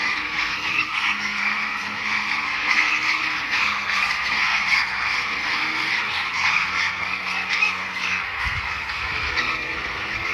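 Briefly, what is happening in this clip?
A large flock of burrowing parrots perched on power lines, keeping up a continuous chorus of harsh, screeching calls.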